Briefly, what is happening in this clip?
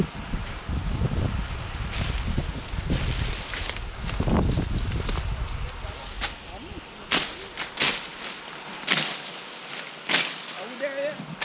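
Leaves and vines rustling heavily as someone pushes through thick undergrowth, with a low rumble on the microphone.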